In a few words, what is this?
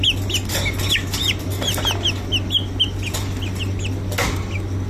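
chicken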